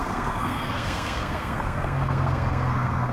Traffic on Las Torres avenue during COVID-19 in phase 2 in León, Guanajuato. Mexico. Outside the Suzuki car agency.
This is a busy avenue. Although there are several vehicles passing in this quarantine, the difference in vehicle flow is very noticeable.
(I stopped to record this while I was going to buy my mouth covers.)
I made this recording on April 14th, 2020, at 5:42 p.m.
I used a Tascam DR-05X with its built-in microphones and a Tascam WS-11 windshield.
Original Recording:
Type: Stereo
Esta es una avenida con mucho tráfico. Aunque sí hay varios vehículos pasando en esta cuarentena, sí se nota mucho la diferencia de flujo vehicular.
(Me detuve a grabar esto mientras iba a comprar mis cubrebocas.)
Esta grabación la hice el 14 de abril 2020 a las 17:42 horas.